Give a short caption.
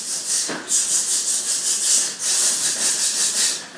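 A school band performing a rhythm exercise without instruments: a repeated shushing, hiss-like sound from many people together.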